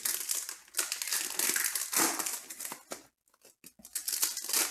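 Foil wrappers of Panini Mosaic basketball card packs crinkling and tearing as they are opened by hand, in two spells with a brief pause a little past halfway.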